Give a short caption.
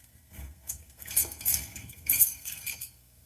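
Socket ratchet clicking in quick strokes as the cylinder head nuts of an 80cc two-stroke engine are undone to take off the head and cylinder. Metal scrapes and clinks follow.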